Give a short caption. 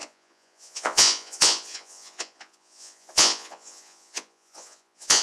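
Irregular metal-on-metal knocking and clanking, in clusters of ringing strikes with some scraping, as a 2007 Nissan Altima's CV axle bearing housing is knocked loose and worked out of its carrier bracket.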